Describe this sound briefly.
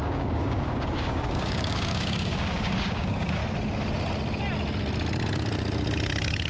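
Harley-Davidson Dyna Low Rider's V-twin running at a steady highway cruise, its engine note holding even, under heavy wind buffeting on the microphone.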